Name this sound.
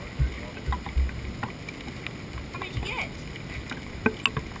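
knock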